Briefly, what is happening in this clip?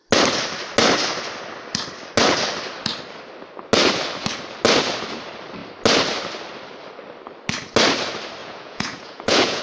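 Aerial fireworks bursting: a couple of small pops, a brief lull.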